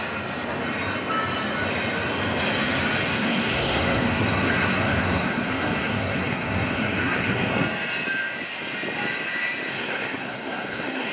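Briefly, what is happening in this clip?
Double-stack intermodal freight train rolling past, its steel wheels squealing on the rails with high, shifting tones over steady rumbling noise.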